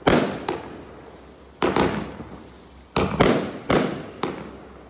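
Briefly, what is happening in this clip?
Brothers 'Entertainer' multi-shot firework firing shot after shot, each a sharp bang that dies away quickly.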